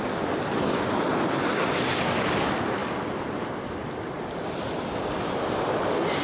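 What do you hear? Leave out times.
Ocean surf breaking and washing across a rock ledge, swelling and easing in surges.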